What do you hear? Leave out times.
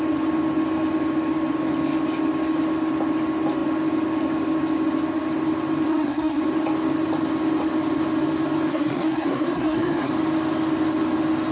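Steady hum of an induction cooktop heating a pan of water, with a few soft knocks and squishes of a dal masher working boiled mung dal in an aluminium pot.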